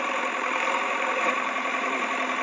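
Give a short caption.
Heavy-vehicle engine running steadily.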